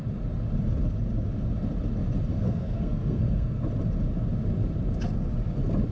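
Steady low rumble of a car's front tyre rolling on asphalt at road speed, mixed with wind buffeting on an outside-mounted camera. Two faint clicks sound a little after halfway and again near the end.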